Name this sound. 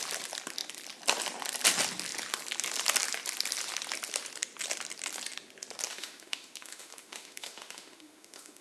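plastic wrapper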